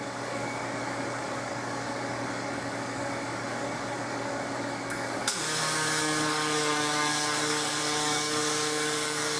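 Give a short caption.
Pulsed MIG welding arc on aluminum from a Stel Max 403S welder.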